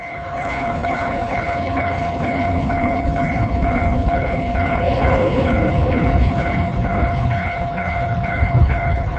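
Railway warning bell ringing in quick, even strokes, about three a second, over a steady tone and a low rumble, as trains are due at the station.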